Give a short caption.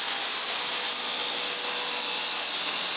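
1998 Intorex RM-115 automatic six-station woodturning copy lathe running, its cutters shaving wood blanks on the spinning spindles, over the steady rush of its dust extraction. A continuous loud noise with a faint hum underneath.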